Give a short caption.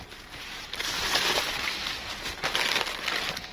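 Packaging being rummaged through.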